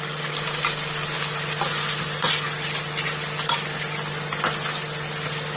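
Sambal sizzling in a nonstick wok, a steady hiss with a low hum under it, while a spatula knocks sharply against the pan about five times as fried mackerel are turned in the sauce; the loudest knock comes about two and a half seconds in.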